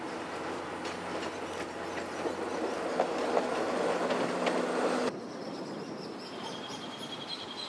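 EMEPA Alerce diesel railcar passing close by, its running noise and the clicks of its wheels over the rail joints growing louder. The sound cuts off abruptly about five seconds in, giving way to a quieter background with a few high chirps.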